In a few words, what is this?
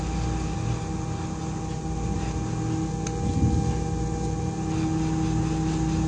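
hot air station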